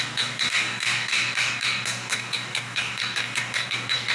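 Small ball-peen hammer rapidly tapping a new metal toothed ABS ring onto the outer CV joint of a driveshaft to seat it, with quick light metallic taps at about five a second.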